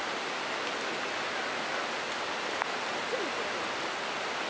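Steady rushing of running water, an even hiss that does not change, with a single faint click about three seconds in.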